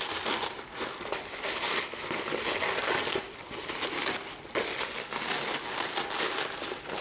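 Tissue-paper gift wrapping being crumpled and torn open by hand: an irregular run of crinkles and rustles.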